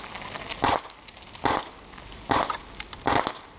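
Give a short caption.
Dye DM13 paintball marker firing: a few single shots.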